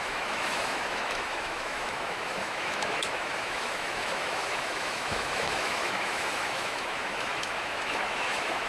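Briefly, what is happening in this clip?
Steady hiss of rain and running water.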